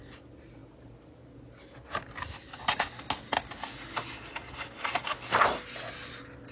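Album photobook pages rustling and being handled, starting about one and a half seconds in, with a sharp click a little before the end as the CD in its holder is handled.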